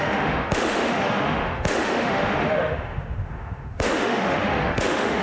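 Walther WMP .22 Magnum semi-automatic pistol firing four shots: two about a second apart, a pause of about two seconds, then two more. Each shot is sharp and followed by a long echoing decay.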